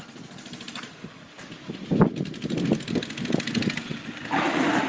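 Small engine of a vintage scooter running as it is ridden off, getting louder about two seconds in with an uneven, pulsing exhaust note.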